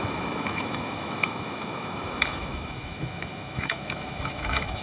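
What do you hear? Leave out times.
Manfrotto BeFree Live tripod being set up by hand.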